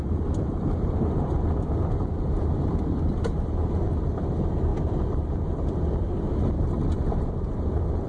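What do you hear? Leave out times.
Vehicle driving on a gravel road, heard from inside the cabin: a steady low rumble of tyres and engine, with a few scattered faint ticks.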